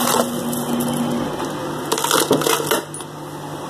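Beaded metal chain necklace clinking as it is handled and lifted away: a few quick clicks at the start, then a cluster of jingling clicks about two to three seconds in.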